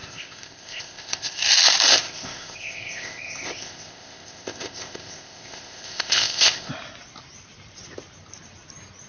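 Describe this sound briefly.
Dry coconut husk being torn apart by hand, a series of short, ragged rips at irregular intervals.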